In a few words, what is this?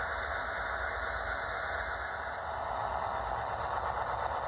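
model locomotive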